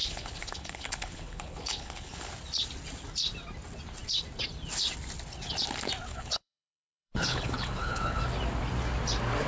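Chicks peeping in short, high calls repeating every half second to a second. The sound cuts out completely for under a second about six and a half seconds in.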